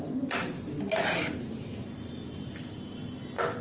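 Metal ladle clinking against the rim of a pressure cooker and a steel plate while sambar is served: two clinks about half a second and a second in, and two more in quick succession near the end.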